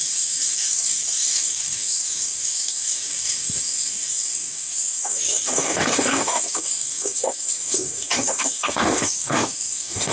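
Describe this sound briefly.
Fish fingers sizzling in a flat non-stick frying pan, a steady hiss.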